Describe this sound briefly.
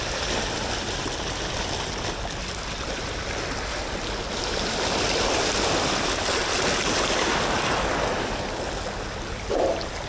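Sea waves washing on the shore, swelling and easing a few times.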